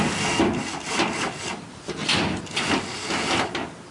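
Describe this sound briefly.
Cordless drill driving screws into the thin steel wall panel of a portable shed in short, irregular bursts, with a few sharp knocks from the sheet metal.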